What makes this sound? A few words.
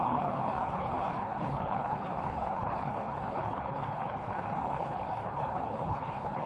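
road noise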